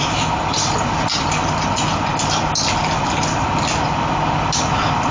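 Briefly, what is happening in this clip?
Wet chewing and lip-smacking from gnawing meat off a braised pig's trotter (jokbal).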